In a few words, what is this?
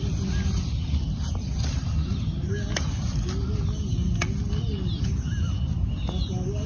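pruning shears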